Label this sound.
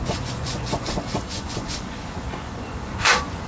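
brush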